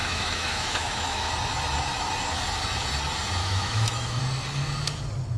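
Hot air gun blowing a steady hiss with a low motor hum, used to dry an acetone coat on a 3D-printed switch handle. It fades out near the end.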